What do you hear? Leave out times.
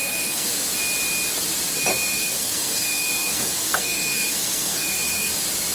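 Steady hiss and a thin high whine from a stationary locomotive's running equipment, with a few sharp metallic clicks as the brake-hose couplings between locomotive and coach are handled.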